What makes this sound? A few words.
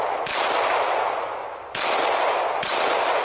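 pistol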